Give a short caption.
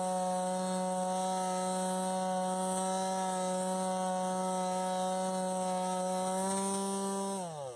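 Corded electric detail sander with a triangular pad switched on, its motor running with a steady, loud whine while pressed against the hard skin of a bare heel.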